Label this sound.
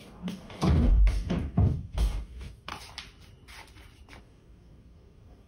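cat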